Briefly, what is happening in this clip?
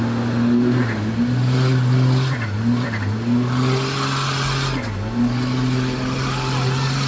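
Engine of a tube-framed off-road 4x4 held at high revs as it churns through a mud pit. The revs drop briefly and climb back several times, with mud and water spraying from the spinning tyres.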